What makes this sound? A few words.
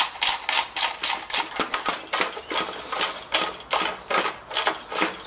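hammer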